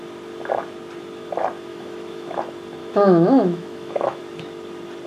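A person tasting a drink: a few soft swallows about a second apart, and in the middle a drawn-out "mmm" of approval whose pitch wavers up and down, over a steady electrical hum.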